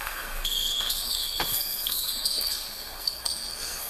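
Basketball being dribbled on a hardwood gym floor, with one sharp bounce about one and a half seconds in, and a run of high-pitched sneaker squeaks on the court.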